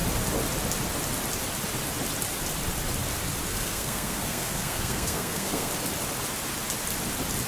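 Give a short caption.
Steady rain with rolling thunder.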